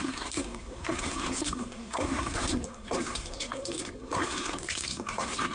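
Shiba Inu splashing in water, a series of short irregular splashes about once a second.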